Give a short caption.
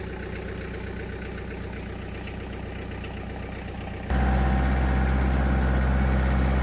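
Kioti DK45SE tractor's diesel engine idling steadily.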